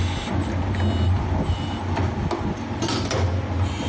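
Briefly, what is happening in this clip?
Buckle clip wire forming machine running.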